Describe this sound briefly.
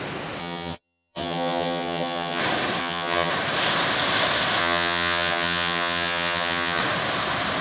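Ocean surf breaking on a rocky shore, a steady rush of water.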